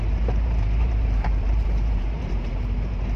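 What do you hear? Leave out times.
Vehicle engine and road noise heard from inside the cabin while driving, a steady low hum with a few light rattling clicks.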